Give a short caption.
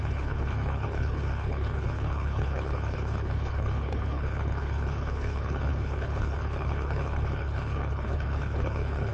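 Honda Beat scooter cruising at a steady speed: a constant low engine drone that neither rises nor falls, mixed with steady wind rush on the rider's neck-mounted camera.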